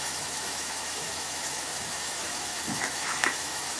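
Chopped onion caramelizing in olive oil in a saucepan, a steady sizzle, with a couple of faint taps about two and a half seconds in.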